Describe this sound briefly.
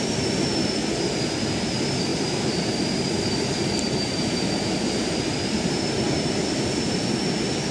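Steady running noise of a trash-screen cleaner (the inflow facility's debris remover), with a thin high whine that slowly wavers up and down in pitch.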